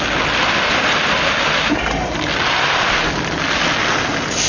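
Water spraying from a garden hose spray gun onto a straw-mulched soil bed, a steady hiss that swells and fades in waves as the spray is moved. Near the end it turns suddenly louder and higher.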